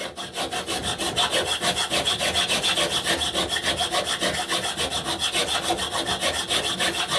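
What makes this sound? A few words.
file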